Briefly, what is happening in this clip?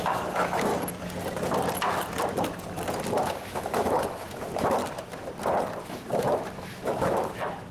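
Irregular clattering knocks and thuds from a large crane rod puppet's wings and control rods being flapped and jabbed by puppeteers, over a steady low hum.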